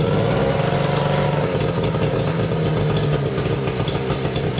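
Vintage Kiekhaefer Mercury two-stroke racing outboard running fast and steadily on a test stand, with a rapid, even firing rattle.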